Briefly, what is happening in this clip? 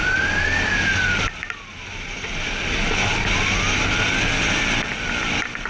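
Motorcycle engine revving and running under wind noise.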